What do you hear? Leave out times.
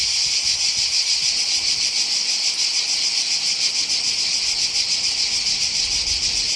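Steady high-pitched insect chorus that runs without a break.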